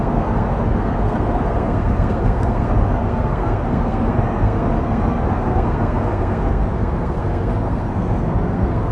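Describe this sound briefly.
Steady cabin noise of an Airbus A350 airliner at cruise: a constant, even rush of airflow and engine noise heard inside the cabin, with a few faint light clicks.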